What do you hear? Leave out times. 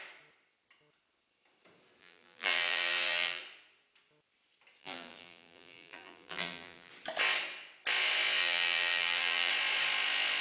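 Pneumatic air hammer with a chisel bit hammering on the steel outer casing of a leaf-spring shackle hanger bushing, peeling its edge up to work it loose.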